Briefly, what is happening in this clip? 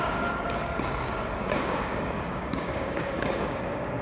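Tennis balls struck by rackets and bouncing on an indoor hard court during a doubles rally: a handful of sharp pops.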